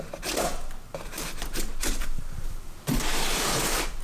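Cardboard shipping boxes being handled: a few sharp knocks, then about two seconds of rasping, scraping noise as a box is worked open.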